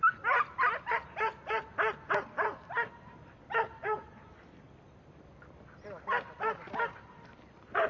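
Herding dog barking in quick runs of short barks, about three a second, with brief pauses between the runs, as it works and bunches a group of calves.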